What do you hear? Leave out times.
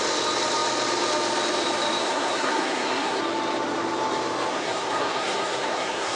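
Union Pacific diesel-hauled freight train passing close by.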